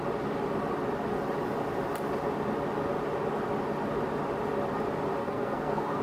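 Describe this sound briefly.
Steady mechanical whirring hum.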